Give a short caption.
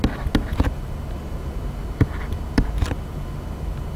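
Sharp taps and clicks of a stylus on a tablet as numbers are handwritten.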